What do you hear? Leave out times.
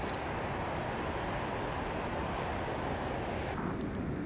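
Steady rushing of mountain water from a waterfall and stream, with a few faint clicks.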